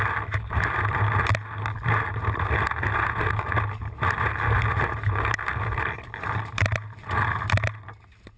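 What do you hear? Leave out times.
Rumbling noise from a body-worn camera rubbed and buffeted while the player runs and crouches against an inflatable bunker.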